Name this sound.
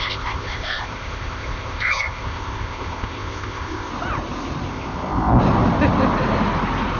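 road traffic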